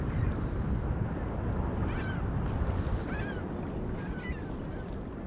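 Wind buffeting the camera microphone over choppy lake waves washing against a pier's breakwall. A few short, high chirps come through around the middle.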